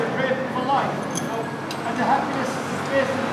China Town
Gearge Street, men working, cars, people